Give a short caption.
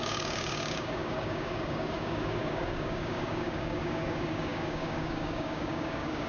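An engine running at a steady speed.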